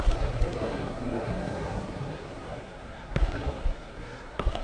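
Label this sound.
longboard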